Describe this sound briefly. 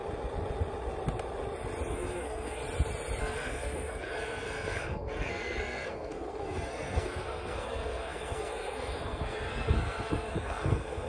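Small electric motors of a toy RC excavator whirring steadily as it moves its arm and digs dirt, with a low rumble underneath.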